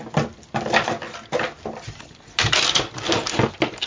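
Craft supplies being handled on a tabletop: light clicks and taps as packs and small items are moved and set down, with the rustle of plastic packaging, busiest in the second half.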